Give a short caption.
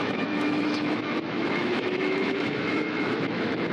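JR 201 series electric train pulling out and accelerating past.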